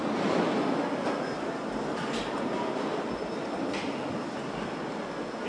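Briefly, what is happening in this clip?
Car assembly line ambience: the steady mechanical noise of the line.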